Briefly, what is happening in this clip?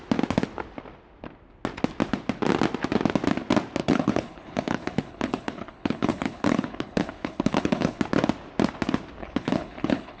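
Professional fireworks display: a few scattered bursts.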